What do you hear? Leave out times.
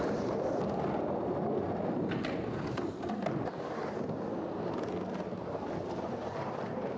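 Skateboard wheels rolling on the concrete of a skate bowl, the rolling noise rising and falling as the board carves, with repeated sharp clacks of the board and trucks hitting the coping and landing.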